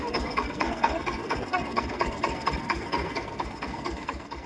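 Tractor engine running at a steady idle, with a rapid even low beat and a regular light tick over it. It eases off slightly near the end.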